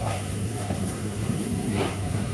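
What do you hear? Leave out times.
Wooden spatula knocking and scraping against a frying pan as a slice of bread is turned and pressed while it toasts, a few light knocks spread through, over a steady low hum.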